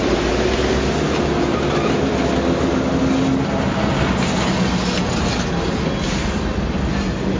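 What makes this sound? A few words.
locomotive horn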